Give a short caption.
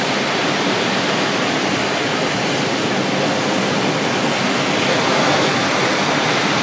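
Steady rush of ocean surf breaking on the beach.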